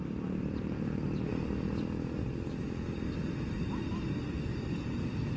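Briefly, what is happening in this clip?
KCIC400AF high-speed comprehensive inspection train, an electric train, rolling slowly past: a steady low hum with wavering tones that swell and fade.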